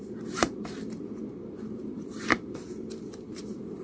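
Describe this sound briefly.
Board-game cards being leafed through by hand, one card at a time.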